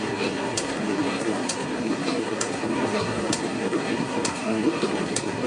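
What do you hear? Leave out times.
Metal shaper taking a light cut across a tool post blank.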